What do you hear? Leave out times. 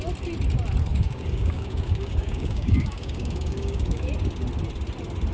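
Bicycle riding noise: a steady low rumble of wind buffeting the microphone and tyres rolling over paving, with faint voices in the background.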